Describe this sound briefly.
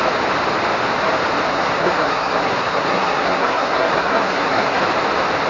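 Waterfall water falling into its pool: an even, steady rush.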